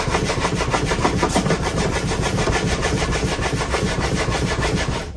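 A block plane iron clamped in a honing guide, rubbed in quick back-and-forth strokes across a water-wetted 30-micron sharpening stone: a steady, rhythmic gritty scraping that stops near the end. This is the honing that brings up a shiny surface and a burr on the edge.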